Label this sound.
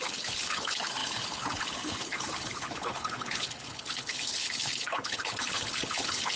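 water spout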